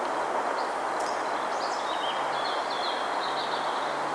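Woodland ambience: a steady background rush with faint, high bird calls chirping on and off from about a second in.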